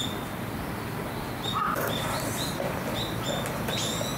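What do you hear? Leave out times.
Small birds chirping.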